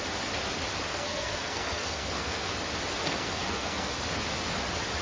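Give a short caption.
A CFR class 82 'Torpila' diesel-hydraulic locomotive approaches with a passenger train; its engine and the running of the wheels on the rails grow louder.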